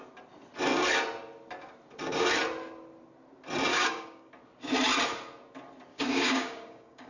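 Triangular saw file rasping across the teeth of a crosscut hand saw clamped in a saw vise: about five push strokes, roughly one every second and a half, each with a ringing note from the steel saw plate. The teeth are being sharpened, every other gullet filed at the fleam angle.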